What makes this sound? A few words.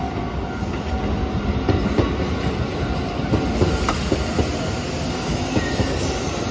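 train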